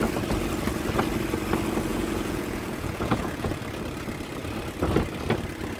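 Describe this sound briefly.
Truck engine running as the truck drives slowly along a bumpy dirt track.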